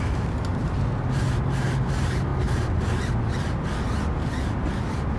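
Stiff-bristled tire brush scrubbing a rubber tire sidewall in quick back-and-forth strokes, about three a second.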